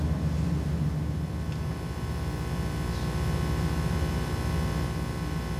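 Steady low hum of a hall's background noise, with a faint electrical buzz of many steady tones above it.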